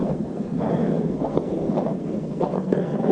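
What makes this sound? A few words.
footsteps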